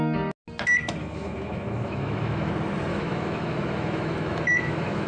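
Microwave oven: a couple of clicks and a short beep about half a second in, then a steady hum of it running, with another short beep near the end.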